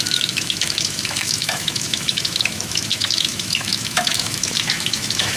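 Batter-coated linh fish (small Mekong mud carp) frying in hot oil in a pan: a dense, steady crackle of popping oil.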